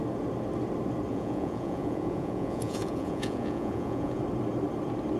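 Steady low background hum of room noise, with a few faint light clicks a little past halfway as the plastic model-kit sprue is handled.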